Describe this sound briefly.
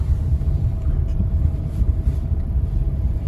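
Low, steady rumble of a car's engine and tyres heard from inside the cabin as the car rolls slowly.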